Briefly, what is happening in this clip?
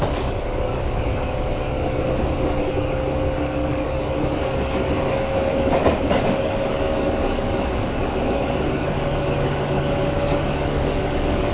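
Tobu 8000 series electric train running, its traction motor and gear whine rising slowly in pitch as the train gains speed, over a steady low rumble with scattered clicks from the wheels and rail joints.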